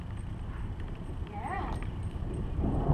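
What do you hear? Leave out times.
Steady low rumble of wind on the microphone in a thunderstorm.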